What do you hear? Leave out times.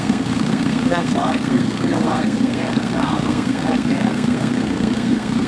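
1957 West Bend 7.5 hp two-cylinder two-stroke outboard running steadily at low speed in a test tank, its propeller churning the water, just after its head gasket and broken head bolts were repaired.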